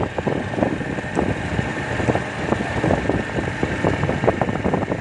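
Wind buffeting the microphone on a moving Honda motorcycle, in irregular gusts over the steady rush of the ride.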